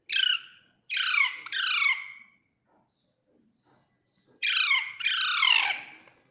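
Alexandrine parakeets giving loud, harsh squawks, each falling in pitch: three in quick succession about half a second in, then two more about four and a half seconds in. The birds are agitated and squabbling with each other.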